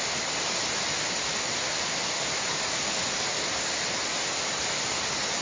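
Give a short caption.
Waterfall pouring down a rock face onto stones: a steady, unbroken rush of falling water, mostly hiss with little deep rumble.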